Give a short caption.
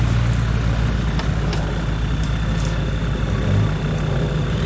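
Toyota Land Cruiser HDJ80's straight-six turbo diesel running under load off-road.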